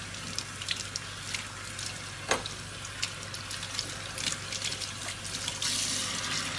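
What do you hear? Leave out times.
Kitchen tap running into a ceramic sink as hands and brush heads are rinsed under the stream, with a few sharp clicks and knocks of things handled in the sink.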